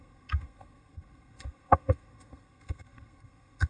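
Computer keyboard keystrokes: about eight sparse, irregular key clicks, the loudest pair close together about two seconds in.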